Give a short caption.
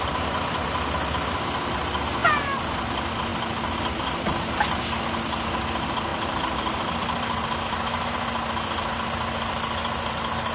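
Semi-truck's diesel engine running steadily at low revs while backing a trailer.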